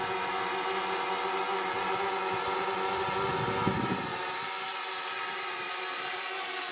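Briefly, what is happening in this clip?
DJI Phantom 3 quadcopter in flight, its four motors and propellers giving a steady, many-toned buzzing whine.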